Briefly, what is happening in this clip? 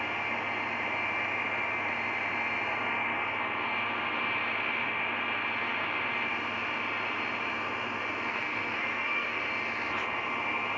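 Two planetary stand mixers, an Arno Super Chef 750 W and a Walita RI7922 800 W, running together at top speed, their balloon whisks beating cooked egg whites and sugar into meringue close to stiff peaks. A loud, steady motor whine with a high tone over it.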